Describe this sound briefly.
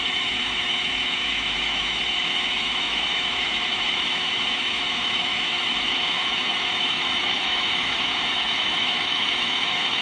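Steady whirring hiss of a DC TIG welding setup running through a weld pass on steel without filler rod.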